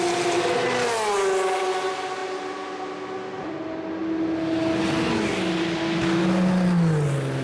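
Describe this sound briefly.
Endurance race cars passing one after another at full speed, their engines high-pitched and loud. Each engine note drops in pitch as the car goes by.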